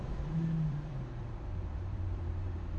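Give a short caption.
Car engine and road noise heard from inside the cabin while driving, a steady low drone.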